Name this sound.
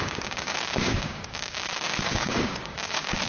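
fireworks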